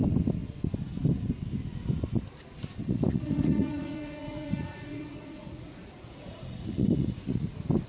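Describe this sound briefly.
Outdoor sound picked up by a phone's microphone.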